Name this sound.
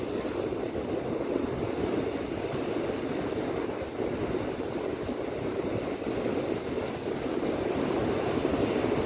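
ocean waves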